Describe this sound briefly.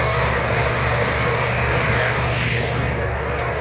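Shantui crawler bulldozer's diesel engine running under load as it pushes soil and brush, growing louder as it nears.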